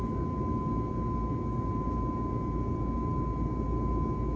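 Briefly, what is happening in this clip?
Cabin noise inside an Airbus A321neo climbing after takeoff, its CFM LEAP-1A turbofans at climb power: a steady deep rumble with a constant high whine over it.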